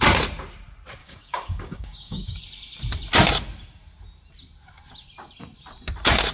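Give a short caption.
Cordless nail gun firing nails into wooden door trim.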